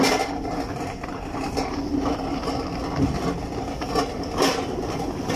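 Shop background noise with a faint steady hum and two sharp clicks, one just after the start and a louder one about two-thirds of the way through.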